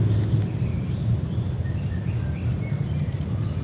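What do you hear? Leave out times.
Outdoor ambience.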